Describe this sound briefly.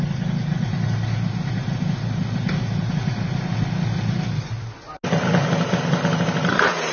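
Honda Dio scooter engine running steadily at idle.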